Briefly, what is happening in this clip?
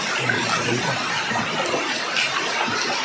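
Fast river water rushing and splashing along the side of a paddled wooden banca, with the boatman's paddle strokes dipping into the current.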